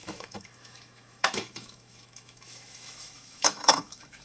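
Hard clinks of small parts being handled: a few light clicks at first, a sharp clink about one and a half seconds in, then two louder clinks close together near the end, over a faint low steady hum.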